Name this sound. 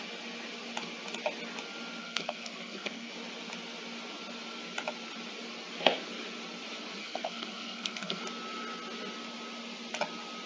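computer mouse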